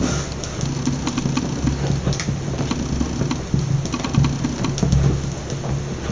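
A burning slip-on ballerina shoe crackling, with small irregular pops and ticks as its flames burn, over a faint steady hum.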